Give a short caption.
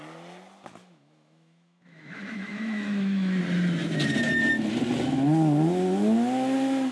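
Mitsubishi Lancer Evolution IX rally car's turbocharged four-cylinder engine passing at full throttle and fading away.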